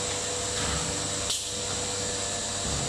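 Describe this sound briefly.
Automatic nesting CNC router machining a particleboard panel: a steady whine runs throughout.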